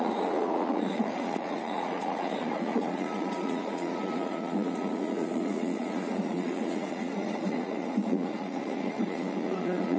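Bukit Serelo passenger train running along the track, heard from the back of the last carriage: a steady, loud rumble of wheels on rail.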